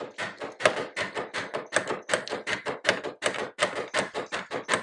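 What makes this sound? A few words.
reed profiler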